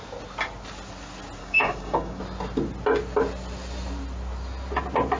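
Hand tools and metal parts clinking and knocking against a tractor engine during a water pump replacement: irregular sharp clicks, the loudest about two and a half seconds in and a quick cluster near the end.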